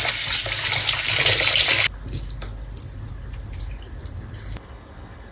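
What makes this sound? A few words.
sink water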